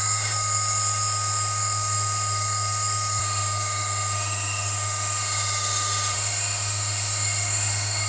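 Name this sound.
toy water pump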